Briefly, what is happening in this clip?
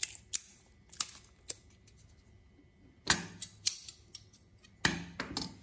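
Roll of clear adhesive tape being handled: fingernail clicks while picking at the roll's edge.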